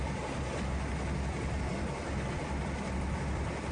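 A medium-duty truck's engine and road noise, heard as a steady low drone inside the cab while the truck drives at about 50 mph with the engine near 1,400 rpm.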